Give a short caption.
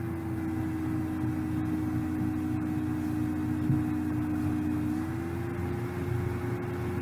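A steady background drone with a low hum under it.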